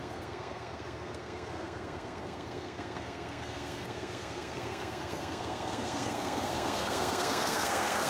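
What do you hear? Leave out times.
Cars passing on a wet road.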